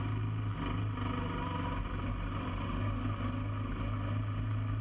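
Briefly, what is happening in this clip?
1995 Honda Foreman ATV's single-cylinder four-stroke engine running steadily under way at a cruising pace, its pitch drifting slightly up and down.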